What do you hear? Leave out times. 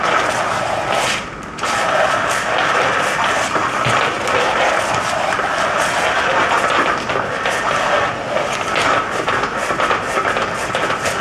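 Battery-powered 'Undercover Mouse' cat toy running: its motor whirs steadily as it sweeps a wand around under the nylon cover, with rustling and small scratching clicks from the fabric.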